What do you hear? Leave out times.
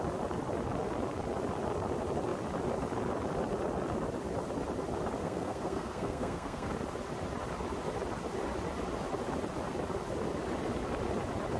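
Sea Ray 21 MC motorboat under way, its engine running steadily, with wind buffeting the microphone.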